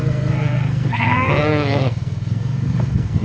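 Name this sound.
sheep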